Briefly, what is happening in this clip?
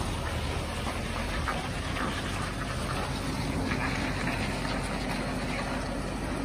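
Scania S650 truck's V8 diesel starting.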